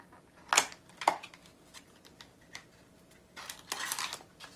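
Small cardboard blind box being handled and opened by hand: scattered short rustles and taps, the sharpest about a second in, then a denser run of rustling near the end.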